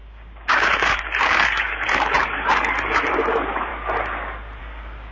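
Loud rustling and crackling handling noise with scattered clicks. It starts abruptly under a second in and eases off somewhat in the last second.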